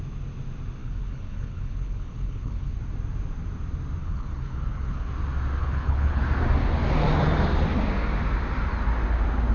新雪霸門市, Dahu Township - Traffic sound
Beside the road, Heavy motorcycle lover, Traffic sound
Binaural recordings, Sony PCM D100+ Soundman OKM II
Dahu Township, 中原路6-6號, 24 September, ~08:00